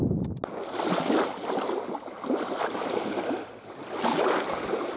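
Shallow seawater sloshing and lapping in small surges about every second and a half, after a short low rumble at the start that cuts off suddenly.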